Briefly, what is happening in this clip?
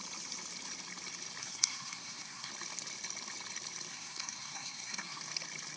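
Steady trickle of water in a rice-paddy ditch.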